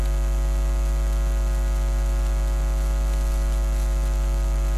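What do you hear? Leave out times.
Steady electrical mains hum: a low, even hum with a ladder of higher overtones that does not change.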